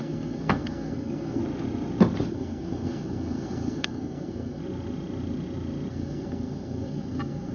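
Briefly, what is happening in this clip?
Ariens Deluxe snow blower's engine running steadily in the driveway, heard from indoors through the bedroom window as a low rumble, with a few sharp clicks.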